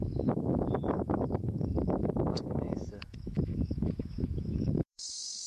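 Wind buffeting the microphone, with rustling and handling knocks over a faint, steady, high insect trill. About five seconds in, the sound cuts off abruptly and a loud, steady, high-pitched insect chorus takes over.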